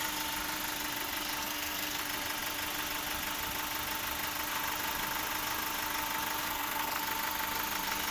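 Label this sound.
diesel engine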